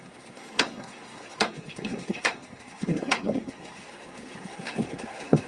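Steam engine driving a sawmill, running slowly while the saw is not cutting, with a sharp click repeating at an even beat a little under once a second.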